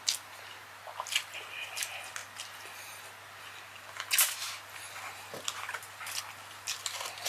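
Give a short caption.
Close-miked eating sounds.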